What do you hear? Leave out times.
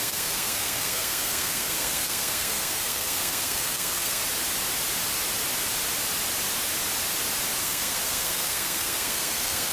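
Loud, steady static hiss, even and unchanging, strongest in the high end.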